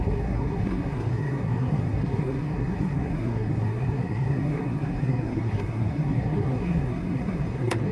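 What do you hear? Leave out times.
Cabin noise inside a taxiing MD-80 (Super 80) airliner: the steady low rumble of its running engines and air system.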